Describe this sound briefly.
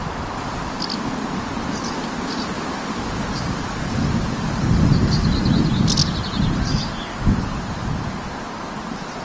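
Wind buffeting the microphone in three long low rumbling gusts, with small birds chirping and trilling faintly now and then.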